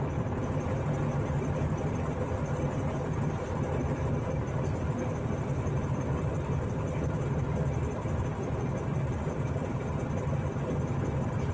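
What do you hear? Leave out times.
Volzhanin-5270 city bus heard from inside the passenger cabin while under way: a steady low drone of its diesel engine mixed with road noise.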